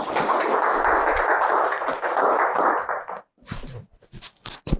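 An audience applauding for about three and a half seconds, then a few short clicks and knocks.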